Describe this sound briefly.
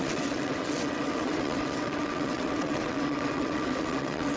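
Interior sound of a diesel railcar running along the line: a steady engine drone and rumble with occasional wheel clacks over rail joints.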